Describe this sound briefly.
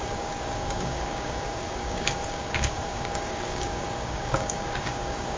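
A few scattered faint clicks of a computer mouse and keyboard over a steady electrical hum.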